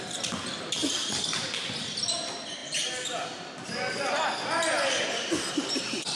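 A basketball being dribbled on a hardwood gym floor, sharp bounces echoing in a large hall, with players and onlookers calling out, loudest past the middle.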